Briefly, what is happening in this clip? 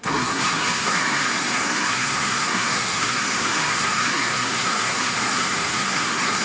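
Imarflex countertop electric blender running steadily, puréeing squash chunks with liquid.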